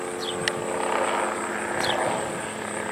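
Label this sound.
helicopter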